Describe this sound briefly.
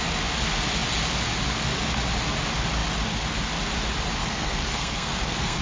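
Steady, even hiss with no other sound standing out.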